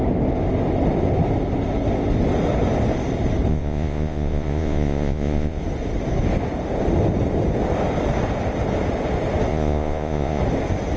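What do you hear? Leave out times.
BMW R850R flat-twin boxer engine running at road speed, mixed with wind rushing over the camera microphone. The engine note drifts a little up and down.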